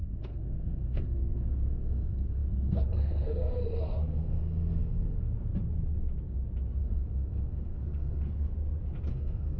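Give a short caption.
Cab running noise of a Volvo B9R coach on the highway: a steady low engine and road rumble. Voices speak at intervals over it.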